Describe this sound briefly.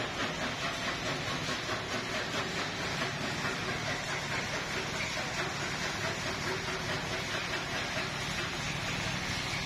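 Stone crusher running under load, crushing rock while the crushed stone rattles through its rotating perforated screen drum: a dense, steady mechanical clatter with a quick, regular throb in its level.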